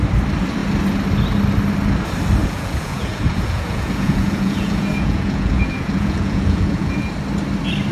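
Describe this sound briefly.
Road traffic: a steady low engine hum with a faint wash of passing vehicles.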